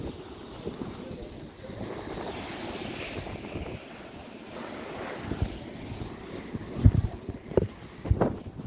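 Sea water surging and spraying through a rock blowhole, under a steady wash of wind on the microphone. A few short low thumps come in the second half.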